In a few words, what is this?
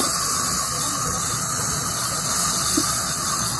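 dental suction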